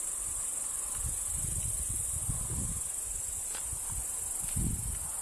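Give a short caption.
Crickets chirring in a steady, high-pitched evening chorus, with low gusts of wind rumbling on the microphone.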